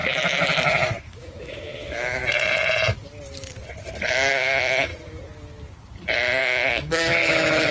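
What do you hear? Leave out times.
Zwartbles sheep bleating over and over.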